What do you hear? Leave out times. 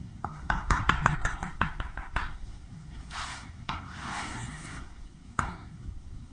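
Chalk on a blackboard.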